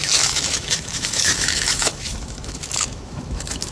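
Plastic packaging crinkling and crackling in irregular bursts as it is pulled off a new string trimmer, with a couple of sharp clicks.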